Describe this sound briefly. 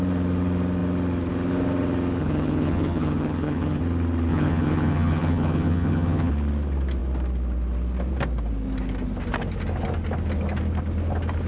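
Vehicle engine running while driving, heard from inside the vehicle.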